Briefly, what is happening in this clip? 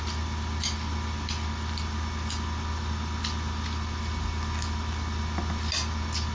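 Metal spoon clinking and scraping against a plate in scattered short taps.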